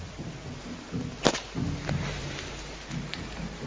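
Soft thumps and knocks from a phone camera being handled, with one sharp click about a second in.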